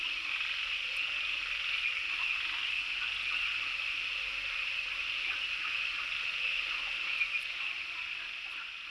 蓮華池藥用植物標本園, Yuchi Township - Frogs chirping
Frogs chirping
Binaural recordings
Sony PCM D100+ Soundman OKM II